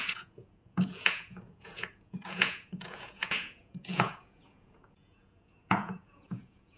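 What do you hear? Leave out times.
Kitchen knife chopping a red onion on a wooden cutting board.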